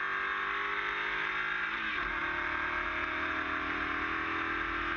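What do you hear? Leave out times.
Race car engine heard from inside the cockpit at speed, its note climbing and falling again and again, with sudden drops in pitch several times as it shifts gear.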